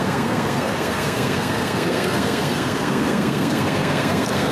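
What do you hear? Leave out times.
Steady outdoor background noise, an even rumbling hiss with no distinct events, like distant traffic.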